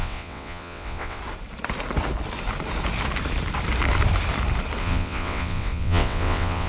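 Rockrider AM100S mountain bike riding down a loose, slippery dirt trail, heard from a helmet-mounted camera: tyre noise on the dirt and rattling from the bike, with wind rumble on the microphone that grows louder as the bike picks up speed. A few sharp knocks from the bike.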